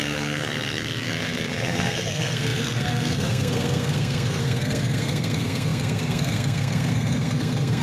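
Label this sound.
motorcycle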